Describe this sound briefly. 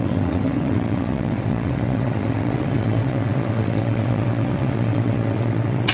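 Inside a moving city bus: the engine and road noise run as a steady drone.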